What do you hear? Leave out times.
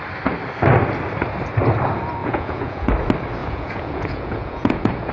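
Aerial firework shells bursting overhead.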